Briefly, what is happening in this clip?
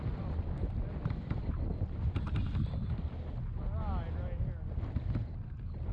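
Strong wind buffeting the microphone in a heavy low rumble, with choppy waves slapping and splashing against a kayak's hull as it pushes head-on into whitecaps.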